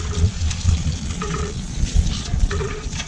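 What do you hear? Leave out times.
Basting brush dabbing barbecue sauce over a rack of ribs on a drum smoker's hot grate: soft, wet, irregular brushing strokes. Under it is a steady low rumble of wind on the microphone.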